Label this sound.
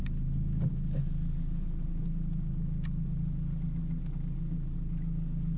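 trolling motor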